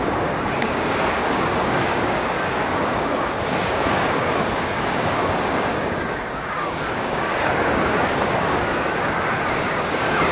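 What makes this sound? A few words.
sea waves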